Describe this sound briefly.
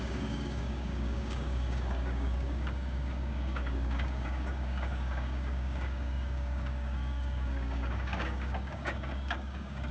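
Komatsu PC100-5 crawler excavator's diesel engine running steadily under work.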